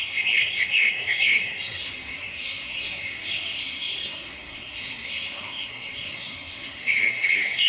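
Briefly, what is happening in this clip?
Wild songbirds singing, with chirps running throughout.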